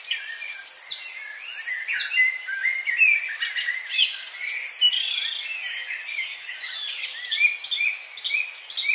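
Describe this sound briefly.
Small birds chirping and twittering steadily, many short high calls overlapping.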